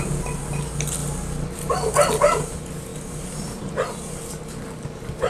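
A dog barking in short, sharp yaps: three quick ones about one and a half seconds in, and two more near the end.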